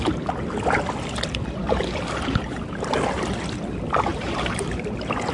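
Kayak paddle blades dipping into calm water with light splashes and drips, about one stroke a second.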